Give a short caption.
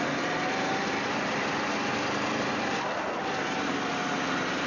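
Snowmobile engine running loud and steady while under way, its pitch rising and falling slightly with the throttle.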